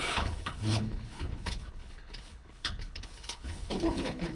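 Rustling, knocks and rattles from the steel frame and coil springs of a 1941 Dodge WC pickup's bench seat back as it is tilted forward and handled, with several sharp clicks scattered through.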